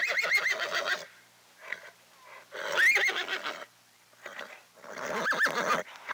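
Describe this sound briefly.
A horse neighing: four separate whinnies.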